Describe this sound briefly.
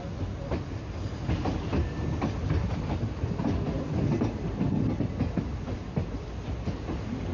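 Passenger train coaches running at speed, heard from an open coach door: a steady rumble of the wheels on the rails, broken by irregular clacks and knocks as the wheels pass over rail joints.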